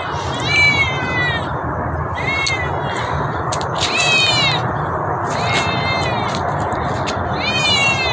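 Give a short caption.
Kitten meowing repeatedly.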